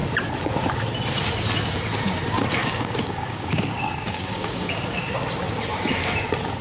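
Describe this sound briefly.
Dry fallen leaves rustling and crackling, with scattered sharp clicks and ticks, as young macaques scuffle and wrestle on the leaf litter.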